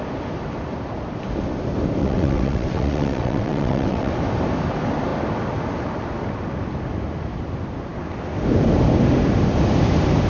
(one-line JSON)
{"title": "金崙海灘, Jinlun, Taimali Township - Sound of the waves", "date": "2018-03-15 16:55:00", "description": "Sound of the waves, at the beach, The sound of a distant train\nZoom H2n MS+XY", "latitude": "22.53", "longitude": "120.97", "timezone": "Asia/Taipei"}